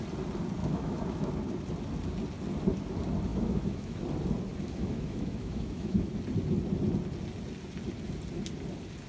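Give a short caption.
Steady rain falling.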